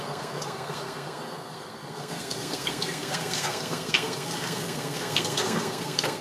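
Kitchen tap running steadily into a sink over a low steady hum, with a few short sharp clicks of a knife against a plastic cutting board as fish is cut.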